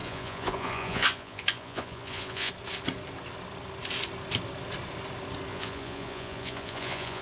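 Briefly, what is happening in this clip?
Irregular clicks, taps and scrapes of hands and a T-handle hex wrench working on a Homelite 330 chainsaw's plastic housing and small parts.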